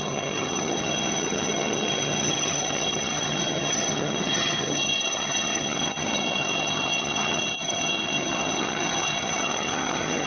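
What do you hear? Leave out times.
Aérospatiale SA 315B Lama helicopters, loud: the whine of the Turbomeca Artouste turboshaft held as steady high tones over heavy rotor and engine noise.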